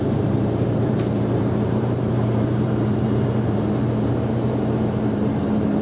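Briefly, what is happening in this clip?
Mercedes-Benz O345 Conecto G articulated bus's OM457hLA inline-six turbodiesel, running steadily.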